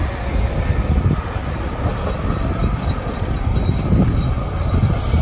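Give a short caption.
GTT 5000-series articulated trams running past on street track: a steady rolling rumble.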